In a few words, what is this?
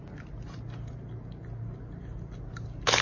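candy wrapper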